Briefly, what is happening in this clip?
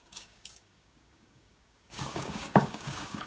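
Thin clear plastic sheeting and nylon canopy fabric rustling and crinkling in irregular bursts as the plastic is pulled tight and pinned in place.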